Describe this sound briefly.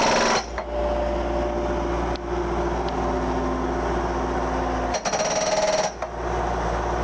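Skid-steer-mounted post pounder hammering a wooden fence post down with rapid repeated blows, in three runs.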